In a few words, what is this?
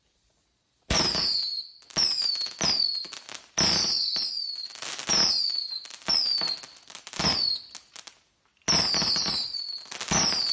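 fireworks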